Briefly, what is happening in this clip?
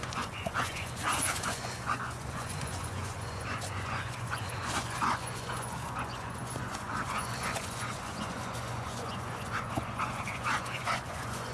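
Two excited pit bulls giving short yips and whines, scattered throughout with a few louder ones, while chasing a flirt-pole lure.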